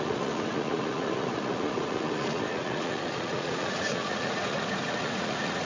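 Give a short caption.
Steady engine and tyre noise heard from inside a pickup truck's cab as it drives slowly along a dirt road, with a few faint knocks.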